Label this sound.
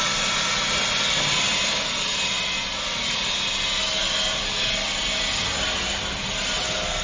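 machinery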